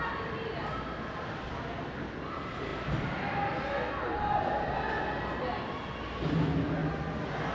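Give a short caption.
Indistinct shouting and chatter of voices in an ice arena, in a room that echoes.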